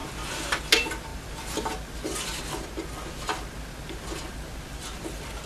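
Evergreen sprigs rustling as they are pressed down into a glass box by hand, with a few light clicks against the glass, the sharpest about half a second in.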